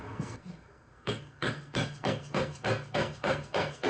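Hammer tapping steadily, about three even taps a second, starting about a second in, to drive the E4OD transmission's electrical connector through the case.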